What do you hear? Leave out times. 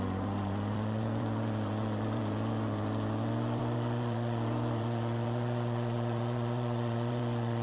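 Airboat's Yamaha Apex four-cylinder engine and Whirlwind propeller.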